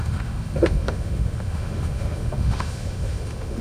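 Low, steady rumble of wind and water on a kayak-mounted camera's microphone, with a few faint small clicks and knocks from the kayak about a second in and again near three seconds.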